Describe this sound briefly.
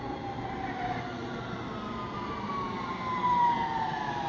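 A New York City subway train, R160-type cars, slowing as it pulls into the station.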